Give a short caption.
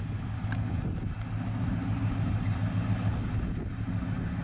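1955 Chevrolet Bel Air's 265 cubic-inch V8 running as the car pulls out and drives off, its pitch rising and falling with the revs.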